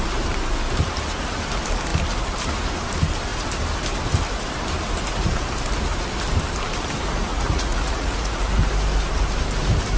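Rain falling on a moving car's windshield and body, many small drop impacts over a steady hiss, with a constant low rumble from the car on the wet road.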